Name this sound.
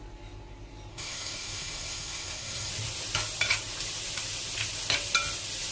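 frying pan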